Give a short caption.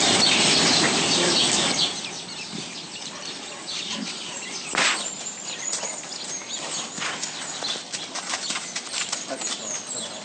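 Birds chirping over outdoor background noise, with many small clicks and rustles.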